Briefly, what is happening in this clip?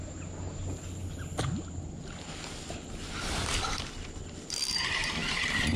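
Outdoor ambience on a small boat on a river: a steady low rumble of wind on the microphone.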